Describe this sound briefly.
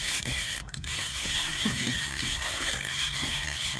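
Fishing reel whirring and creaking steadily under load as a fish is fought on the rod.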